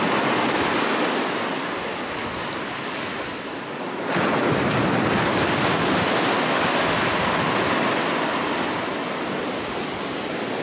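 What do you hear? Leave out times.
Sea surf.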